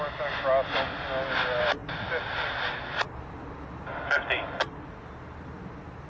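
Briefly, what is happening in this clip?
A voice over a railroad radio scanner.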